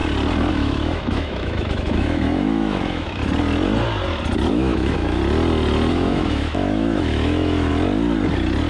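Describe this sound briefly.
Two-stroke engine of a KTM 300 TBI enduro motorcycle being ridden off-road, revving up and falling back again and again as the throttle is worked.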